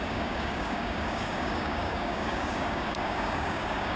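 Distant electric train hauled by an FS E656 locomotive rolling slowly over the station pointwork, a steady rumble. A single sharp click sounds about three seconds in.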